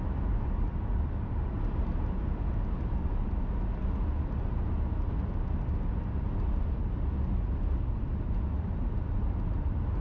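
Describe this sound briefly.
Steady road noise inside a moving car's cabin at highway speed: a low, even rumble of tyres and engine that holds constant, with a faint steady tone above it.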